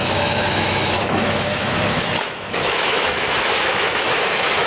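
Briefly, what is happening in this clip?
Link-Belt 210 tracked excavator's diesel engine running under load while its bucket tears into a wood-frame house.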